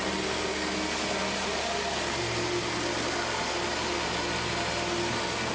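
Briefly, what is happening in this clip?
BMW E39 M5's S62 V8 idling steadily.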